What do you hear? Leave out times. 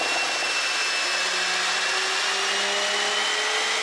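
Porsche Cayenne 3.0-litre turbocharged V6 running in gear on a chassis dynamometer, its wheels driving the rollers.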